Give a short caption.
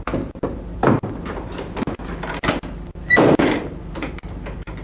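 A door being moved in a wooden room: a few short scrapes and knocks.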